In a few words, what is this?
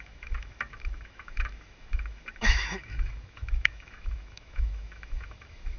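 footsteps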